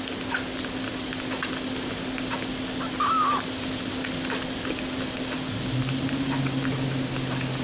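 Young kitten suckling at a feeding bottle: small scattered wet clicks over a steady hum and hiss, with one short warbling chirp about three seconds in.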